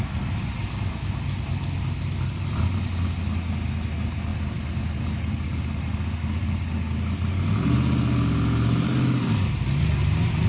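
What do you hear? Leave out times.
Low, steady rumble of classic car engines cruising slowly past.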